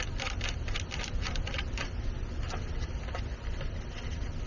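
Small hard plastic clicks and taps from handling a backup-camera monitor's mirror-mount bracket while its elastic bands are fitted. There is a quick cluster of clicks in the first two seconds and a few more later, over a steady low rumble.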